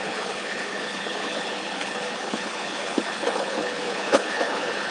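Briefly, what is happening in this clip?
Small electric motor of a radio-controlled model boat whirring steadily, growing louder as the boat comes closer through the broken pool ice, with a few light ticks.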